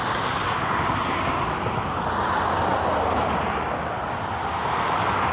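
Road traffic passing: car engine and tyre noise swelling to a peak about halfway through, rising again, then falling away near the end.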